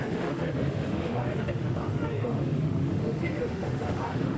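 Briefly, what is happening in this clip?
A 2006 Honda CBR600RR's inline-four engine revving up and down again and again as the motorcycle accelerates and slows through tight turns.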